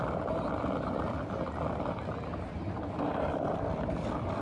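Skateboard wheels rolling over asphalt, a steady rumble with small rattles from the rough road surface.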